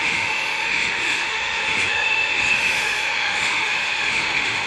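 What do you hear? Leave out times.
Freight train of wagons carrying semi-trailers rolling steadily past: a continuous rumble of wheels on rail with steady high-pitched ringing tones over it.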